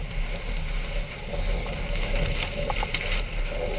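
Wind buffeting the microphone and water rushing along the hull of a Farr 40 racing yacht under sail, with a few light knocks through the middle.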